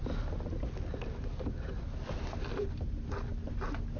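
Low steady rumble of water around a kayak hull, with faint irregular clicks and taps from the rod, reel and kayak gear being handled during the fight with a hooked fish.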